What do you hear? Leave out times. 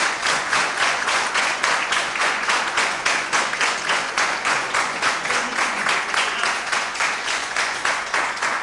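Audience applauding.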